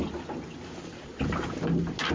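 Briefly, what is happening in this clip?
A wet gill net hauled by hand into a metal boat.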